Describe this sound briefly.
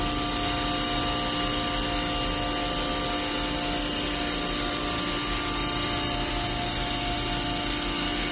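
Steady machinery noise from running electric pumps in a ship's pump room, a constant hum with several held tones and no change in level.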